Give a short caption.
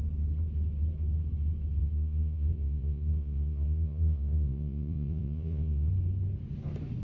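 Holden VZ SS Ute's 5.7 L V8 idling, heard from inside the cabin.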